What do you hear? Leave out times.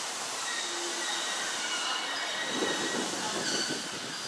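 Yokosuka Line E217-series electric train braking into the station.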